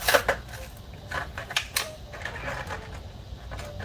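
Clicks and clinks of small hard objects being handled, with a few sharp ones near the start and about two seconds in.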